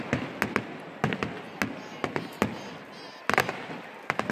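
Festival fireworks going off: a rapid, uneven string of sharp bangs and cracks from bursting aerial shells. They thin out briefly in the middle, then a heavy bang about three and a half seconds in starts another run of reports.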